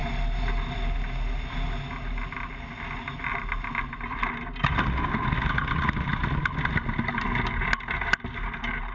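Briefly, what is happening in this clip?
Steady rush of wind over a camera mounted on a tandem hang glider's wing as it glides low over a field.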